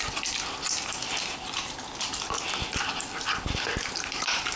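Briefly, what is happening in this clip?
Weimaraner puppy chewing a raw chicken wing held in a hand: irregular wet crunching and clicking as its teeth work on the bone and skin, with a few louder crunches.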